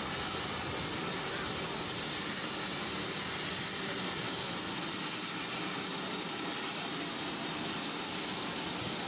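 GWR 5600-class 0-6-2T steam tank locomotive No. 5643, with a second steam locomotive coupled behind, moving slowly past with a steady hiss of steam.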